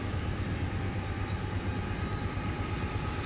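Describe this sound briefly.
Union Pacific diesel freight train passing: the locomotive engines drone steadily under the rumble and clatter of wheels on rail.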